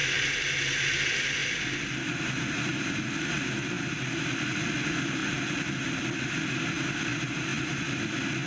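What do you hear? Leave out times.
Piper PA28-161 Warrior II's four-cylinder Lycoming engine and propeller running steadily at cruise power, a constant drone.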